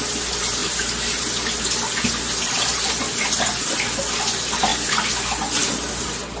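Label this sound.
water faucet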